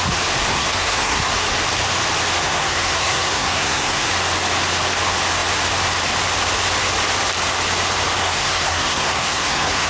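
Artificial waterfall pouring steadily into a pool: an even, continuous rush of falling water, with a steady low hum underneath.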